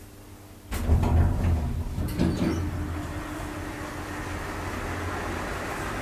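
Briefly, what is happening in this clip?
Kristianstad Hiss & El hydraulic elevator starting off.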